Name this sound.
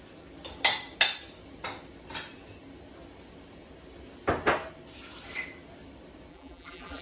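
dishes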